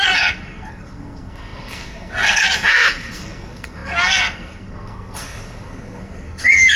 ZOO, Chorzów, Poland - (820 BI) Parrots
Binaural recording of parrots in Chorzów ZOO.
Recorded with DPA 4560 on Sound Devices MixPre6 II.
Górnośląsko-Zagłębiowska Metropolia, województwo śląskie, Polska, 26 June, 14:48